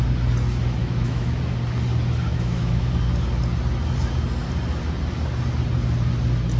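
A steady low mechanical hum, with a few faint clicks and taps over it.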